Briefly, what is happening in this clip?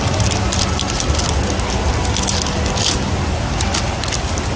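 Foil wrapper of a Chronicles football card pack crinkling as it is torn open and handled.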